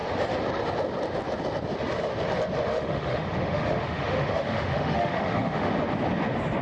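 An F-16 fighter's jet engine, a loud, steady roar as the jet flies past.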